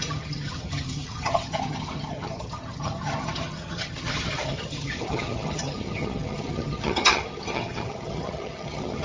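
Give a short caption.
Water running and splashing from a tap, with several short knocks and clatters scattered through.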